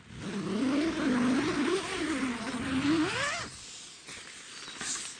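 Tent door zipper pulled open, heard as a rasping hiss, with a loud wavering drawn-out tone over it that rises in pitch just before it stops, a little under three and a half seconds in.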